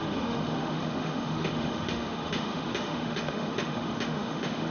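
A steady background hum; about a second in, a regular run of sharp hammer strikes on metal begins, a little over two a second.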